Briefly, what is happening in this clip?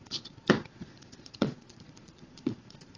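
Ink pad tapped against a clear acrylic stamp block to ink the stamp.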